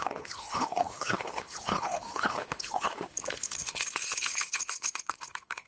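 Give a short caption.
Eating small hard candies close to the microphone: crunching, biting and chewing, with stretches of rapid clicking and crackling.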